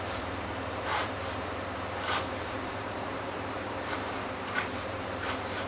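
Kitchen knife cutting on a wooden cutting board: about six separate knocks of the blade against the board, roughly one a second, over a steady low hum.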